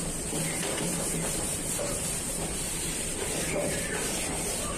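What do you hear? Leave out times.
Cloth rubbing across a whiteboard, wiping off marker writing in repeated faint strokes.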